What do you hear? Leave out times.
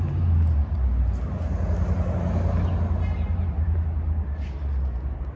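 Outdoor street ambience dominated by a low, uneven rumble of wind on the microphone.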